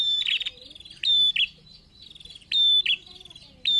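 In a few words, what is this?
songbird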